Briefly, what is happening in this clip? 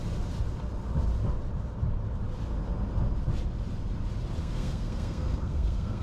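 Tram running along the track, heard from inside the car: a steady low rumble of wheels and running gear.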